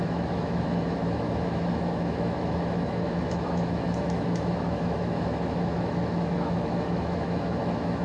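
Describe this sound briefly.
A steady hum with a constant low tone under an even hiss, like a running appliance.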